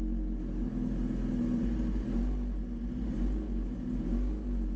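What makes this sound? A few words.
motorcycle engine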